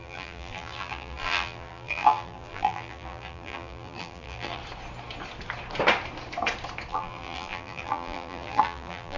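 Knife cutting and prying raw deer hindquarter meat apart along the muscle seams on a plastic cutting board: faint wet slicing and handling of the meat, with scattered light taps and knocks of the knife and meat against the board.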